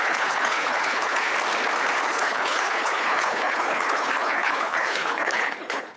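A roomful of people applauding steadily, dying away near the end with a few last claps.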